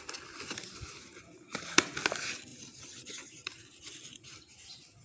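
Cardboard box being handled and opened, paperboard rustling and scraping as the inner box slides out, with a sharp click about two seconds in.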